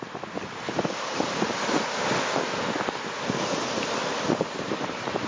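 Lake Superior surf breaking and washing over a pebble-and-rock beach, with many short crackles of water and stones; the wash swells about halfway through.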